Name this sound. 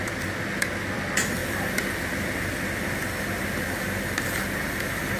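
ice cream machine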